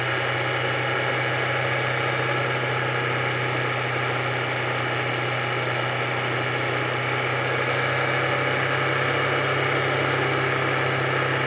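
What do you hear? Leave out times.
Motorcycle engine running steadily while riding along the road.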